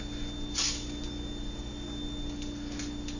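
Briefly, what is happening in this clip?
A few short, soft rustles as salt is sprinkled over a raw flounder fillet lying on aluminium foil.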